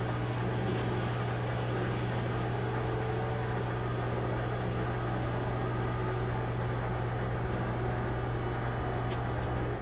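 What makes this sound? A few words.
lathe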